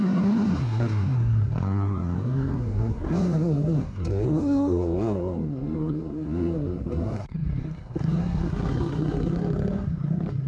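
Enduro motorcycle engines on a muddy trail. The revs rise and fall quickly again and again as a rider works the throttle over rough ground and rides past close by, and another bike's engine is heard approaching near the end.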